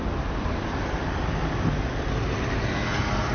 Fumer Crée Une Dépendance Irréversible
wld, world listening day